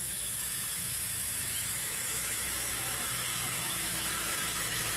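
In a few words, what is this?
background noise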